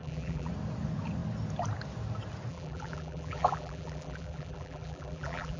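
A few light clicks and rattles of small plastic model-kit parts being handled on a wooden table, the sharpest about three and a half seconds in, over a steady low background hum.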